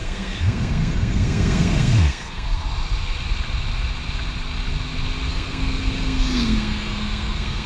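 Wind rushing over the action camera's microphone and longboard wheels rolling on asphalt at speed. A passing car's engine hums steadily, then drops in pitch as it goes by, about two-thirds of the way through.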